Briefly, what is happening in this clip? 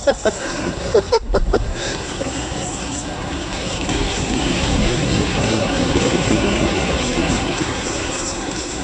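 Surf washing steadily onto the beach, with wind on the microphone.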